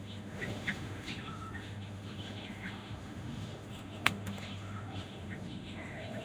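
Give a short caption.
House crows pecking at scattered grain on a concrete floor.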